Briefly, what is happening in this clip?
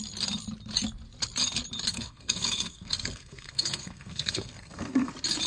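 Hand-operated lever water pump being worked.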